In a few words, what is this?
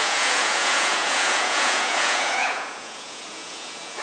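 welding machine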